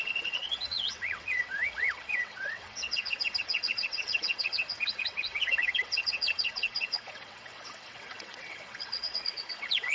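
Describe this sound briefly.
White-rumped shama singing: loud phrases of fast, repeated whistled notes, trills and short rising and falling glides, coming in bursts with brief pauses between them.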